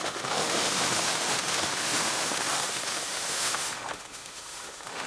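Sulfur granules pouring out of a plastic sack into a plastic barrel, a dense rain-like hiss that dies away about three and a half seconds in.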